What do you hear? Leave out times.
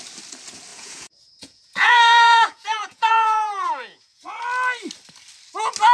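Men yelling and screaming with high, rising and falling voices and almost no words.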